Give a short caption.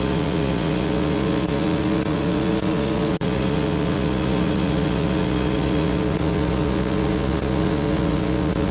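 Steady electrical hum with hiss from blank videotape playing after the recording ends, with a couple of brief glitches.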